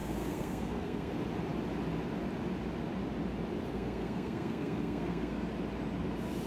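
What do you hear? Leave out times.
Korail Line 1 electric commuter train pulling into the platform and slowing to a stop: a steady, continuous rumble of wheels and running gear.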